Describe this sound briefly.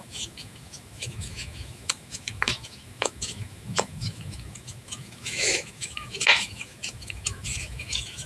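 Bubbles of a silicone push-pop fidget toy being pressed one after another, each giving a short sharp pop.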